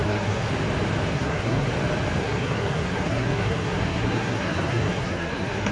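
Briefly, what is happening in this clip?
Steady cockpit noise of an Airbus A319 taxiing at low speed: jet engines at taxi idle and air-conditioning airflow heard from inside the flight deck, even and unbroken.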